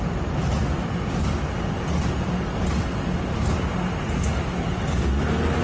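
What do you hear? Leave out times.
Heavy diesel truck engine running as the truck pulls a loaded low-bed trailer slowly forward, with a deep, steady rumble.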